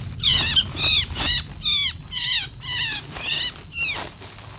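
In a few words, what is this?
bird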